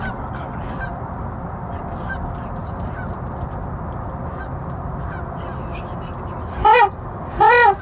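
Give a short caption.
Goose honking.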